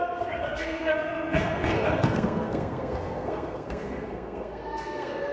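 Futsal players shouting to one another on an echoing indoor court, with a few sharp thuds of the ball being struck on the hard floor.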